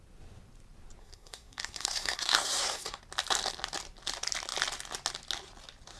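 Foil wrapper of a hockey card pack crinkling and tearing as it is ripped open by hand: a run of crackly rustles that starts about one and a half seconds in and is loudest around two and a half seconds in.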